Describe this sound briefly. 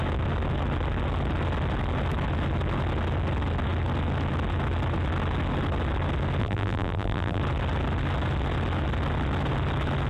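Eurostar ultralight aircraft's engine and propeller running steadily in flight, heard from inside the cockpit as a loud, unchanging drone.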